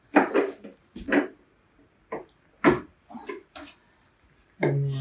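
A scattering of short plastic clicks and knocks from the release tabs and cover of a John Deere 3025E's fuse panel being pushed and worked by hand, with a brief muttered voice near the end.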